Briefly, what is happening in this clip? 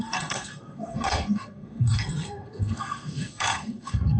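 A hand mixing and mashing spiced boiled potato in a stainless steel kadhai.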